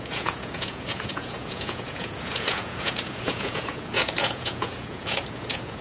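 Irregular soft rustling and scratching as young Mal-Shi puppies squirm on a carpet and mouth and chew a person's fingers, with many short clicks scattered throughout and no yelps or whines.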